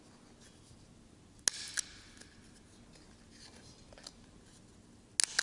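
Altar vessels being handled: two pairs of sharp clicks with a brief ring, about one and a half seconds in and again near the end, as the chalice and paten are touched and moved.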